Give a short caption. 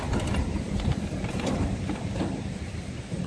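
Large-scale model freight cars rolling on steel rails.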